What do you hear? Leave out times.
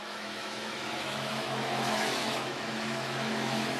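Dirt-track hobby stock race cars running laps at speed.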